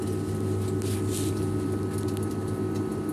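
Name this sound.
microwave oven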